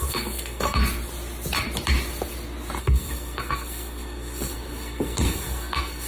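Rolling pin rolling out pie dough on a granite counter: scattered sharp knocks and taps as the pin and its handles bump the counter, over a low steady hum.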